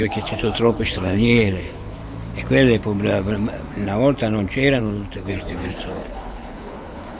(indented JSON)
{
  "title": "Via Felice Cavallotti, Massa MS, Italia - Filippo",
  "date": "2017-08-17 17:08:00",
  "description": "Filippo è siciliano. Sta seduto tutto il giorno su una panca accanto alla bottega di alimentari. Ha lavorato nel circo. Dopo varie peripezie è arrivato a Massa e ha trovato lavoro al mercato di Piazza Mercurio. Si è messo con una donna della borgata. Ora è rimasto solo, gli è morto anche il cane, ma ama la solitudine.",
  "latitude": "44.04",
  "longitude": "10.14",
  "altitude": "64",
  "timezone": "Europe/Rome"
}